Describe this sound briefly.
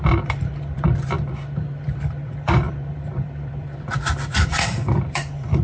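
A kitchen knife cutting an apple into pieces on a ceramic plate: irregular cuts and clicks of the blade against the plate, over a steady low hum.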